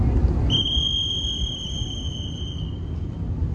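A steady, high-pitched whistle-like tone starts about half a second in, holds for around two seconds and fades, over a low background rumble.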